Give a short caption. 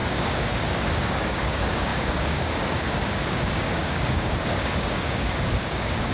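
Steady rushing roar of fast river water churning through a standing wave.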